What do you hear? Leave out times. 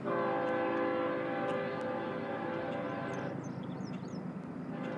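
Horn of an approaching diesel freight locomotive, a BNSF ES44C4 leading a stack train.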